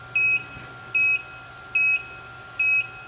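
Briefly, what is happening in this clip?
Coordinate measuring machine probing holes on a part, with a short high beep each time the touch-trigger probe registers a hit.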